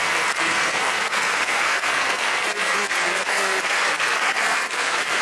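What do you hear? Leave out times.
Concert-hall audience applauding.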